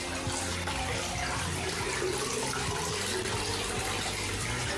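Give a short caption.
Hot spring water running steadily from a tap through a wooden box and splashing into a tiled bath.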